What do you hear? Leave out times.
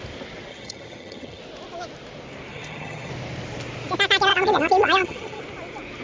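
People's voices talking in three short stretches.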